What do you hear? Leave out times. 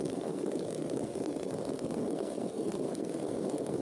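Small fires crackling steadily, a continuous fire crackle with many small pops.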